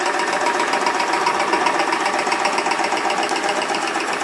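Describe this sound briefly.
Olds & Sons Huxtable hot air (Stirling) engine running at speed: a fast, even mechanical clatter from its piston, linkage and flywheel.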